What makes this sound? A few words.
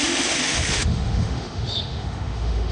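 fountain, bird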